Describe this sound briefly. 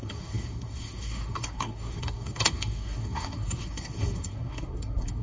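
Steady low rumble of a car heard from inside the cabin, with scattered light clicks and rattles.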